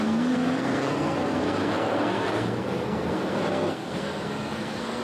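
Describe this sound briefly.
Dirt late model race cars' V8 engines running as the field circles slowly before the green flag.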